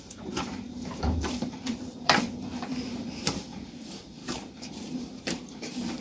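Irregular light knocks and clicks, roughly one a second, from hands working with kitchen things on the floor: dough worked in a metal bowl, pans and bottles set down, with a dull thump about a second in. A faint steady hum runs underneath.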